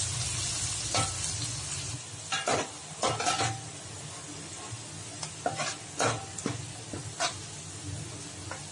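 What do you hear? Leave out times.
Sliced onions frying in hot oil in a metal pot, sizzling, while a slotted metal spoon stirs them and scrapes against the pot several times.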